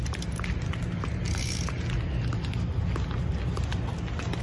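Low steady wind rumble on a phone microphone while walking outdoors, with scattered light clicks and taps of footsteps, and one sharper click near the end.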